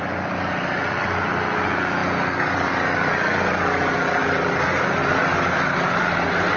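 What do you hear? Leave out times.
Diesel train running along a station platform.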